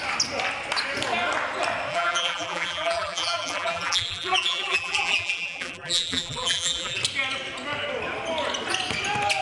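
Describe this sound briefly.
Basketball bouncing and dribbling on a hardwood gym floor during a scrimmage, mixed with players' shouts and calls echoing in the large gym.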